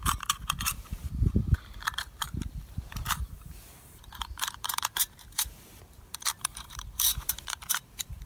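7.62x39 cartridges being pressed into the CZ527's detachable steel box magazine: a series of irregular metallic clicks and snaps as each round goes in, with some low rumble from handling.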